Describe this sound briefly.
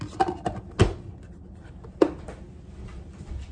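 Scattered light clicks and knocks with a short rustle: things being handled and moved about on a kitchen counter, with no single steady sound.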